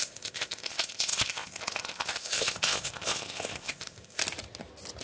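Foil wrapper of a Topps baseball card pack crinkling and tearing as it is pulled open by hand, in a rapid run of sharp crackles that thins out near the end.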